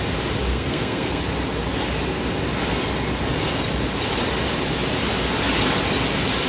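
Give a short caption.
Steady noise of a long-reach demolition excavator at work on a concrete building, its diesel engine running without a break.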